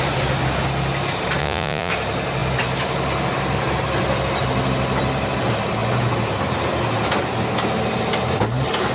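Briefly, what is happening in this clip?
Komatsu bulldozer's diesel engine running steadily under load.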